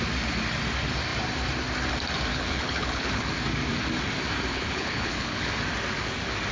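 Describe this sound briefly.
Model trains running on a layout: a steady whirring, rolling noise from the wheels and motors on the track, fading slightly.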